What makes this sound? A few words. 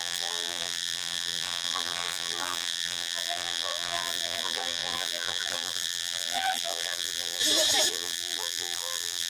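insects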